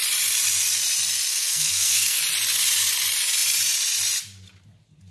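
Raptor Variable Gun spraying tintable Raptor paint from its bottle at about 50 PSI on a test pass, a steady loud hiss of air and paint that cuts off about four and a half seconds in. A low hum runs underneath.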